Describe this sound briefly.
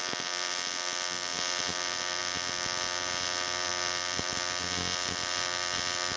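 AC TIG welding arc on aluminum, from an HTP Invertig 221, giving a steady high buzz as a continuous bead is run.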